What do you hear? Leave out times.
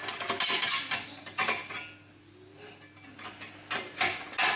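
Metal parts of a Neff Slide and Hide oven door being handled and fitted.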